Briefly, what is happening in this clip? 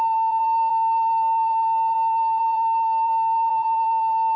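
Steady 900 Hz pure tone, driven by a function generator into a tube of air to set up a standing wave.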